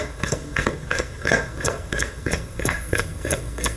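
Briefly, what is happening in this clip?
Tarot deck being shuffled by hand.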